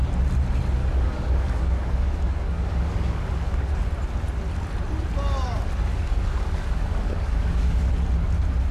Mogán, Gran Canaria, on a pier